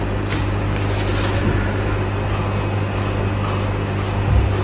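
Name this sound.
room tone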